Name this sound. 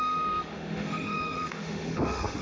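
reversing alarm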